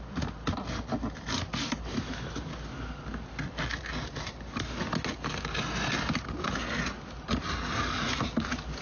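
A cardboard shipping box being opened by hand: packing tape picked at and peeled, and cardboard flaps scraping and rustling, with many short sharp clicks and crackles.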